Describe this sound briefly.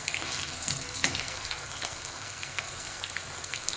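Cabbage manchurian balls deep-frying in hot oil in a kadai, a steady sizzle of bubbling oil.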